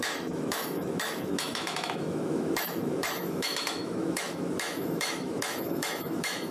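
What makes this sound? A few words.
hammer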